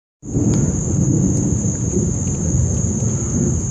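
A night chorus of crickets as one steady high-pitched trill, over a constant low rumble.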